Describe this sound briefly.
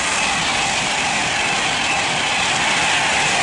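Avanti West Coast Class 390 Pendolino electric train passing through at speed: a loud, steady rush of wheels on rail and air.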